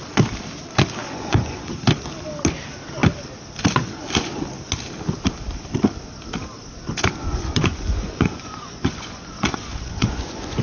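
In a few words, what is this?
knocks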